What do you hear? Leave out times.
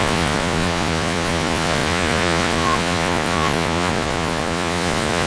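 Sea surf washing steadily against a rocky shore, with wind.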